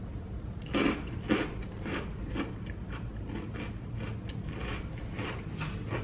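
Chewing a crunchy mouthful of Caesar salad of iceberg lettuce and croutons: a run of crunches about two a second, loudest about half a second in and then softer.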